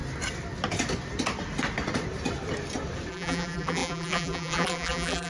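Large knife chopping fish on a wooden log chopping block: a dozen or so sharp, irregular knocks over a steady low background rumble.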